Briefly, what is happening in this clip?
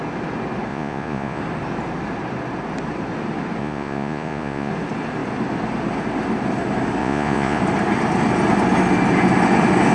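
A 2M62 twin-section diesel locomotive, with two-stroke diesel engines, passes hauling a freight train.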